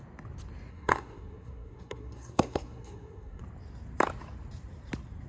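Tennis balls struck with a racket in a groundstroke rally: three sharp pops about one and a half seconds apart, with softer ball bounces on the hard court between them.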